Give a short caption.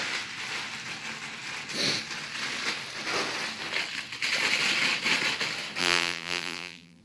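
Crinkly wrapping being handled and rustled close to the microphone, with a few sharper crackles.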